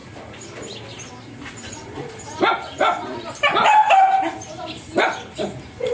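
A dog barking about four times, starting a little before halfway through, with one longer, drawn-out bark among them.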